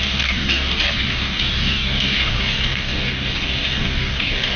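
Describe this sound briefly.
Inside the cab of a 4WD driving a rough dirt trail: the engine runs steadily while loose gear rattles and clinks with the bumps.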